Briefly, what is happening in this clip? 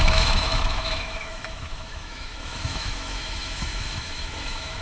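Honda ADV 150 scooter's single-cylinder engine, fitted with an RS8 CVT set and straight 15 g rollers, under a hard acceleration run.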